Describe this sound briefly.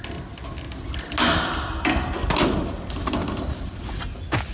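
Scattered light knocks and clicks of PVC pipe being handled and pushed into its fittings.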